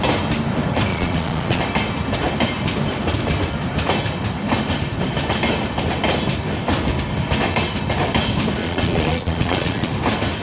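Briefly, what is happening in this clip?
Indian Railways LHB coaches of a parcel express rolling past close by. Their wheels rumble steadily and clatter over the rail joints in a run of irregular clicks.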